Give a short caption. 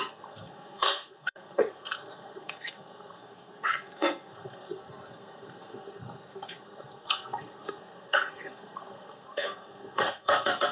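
A cooking spoon stirring onions and tomatoes in a stainless steel pot, knocking and scraping against the pot in irregular clacks over a faint steady hiss.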